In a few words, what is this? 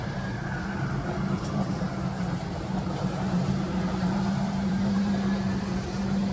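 siren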